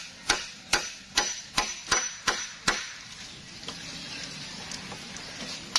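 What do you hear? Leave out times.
Claw hammer driving nails into a wooden beam.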